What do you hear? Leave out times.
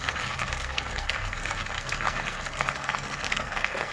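Rice patties frying in hot oil in a small frying pan.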